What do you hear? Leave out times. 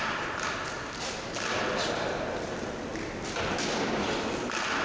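Repeated wall-ball shots.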